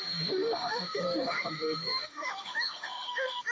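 People talking, with a steady high-pitched whine under the voices that cuts off about halfway through, then a couple of sharp clicks near the end.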